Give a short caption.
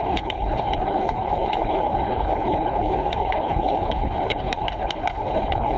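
Steady riding noise picked up by a bicycle-mounted action camera: wind and tyre rumble with frequent small clicks and rattles.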